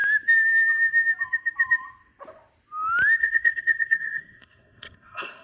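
A person whistling two long notes, each sliding up and then held with a pulsing warble, the second starting about three seconds in. Fainter, lower whimpers from the Pomeranian puppies sound under the first whistle.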